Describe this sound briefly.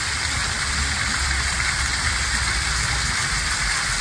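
Water from a tiered ornamental fountain falling and splashing steadily into its basin, over a low steady rumble.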